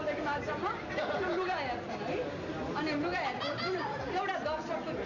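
Lively chatter of a group of people talking at once, several voices overlapping with no pause.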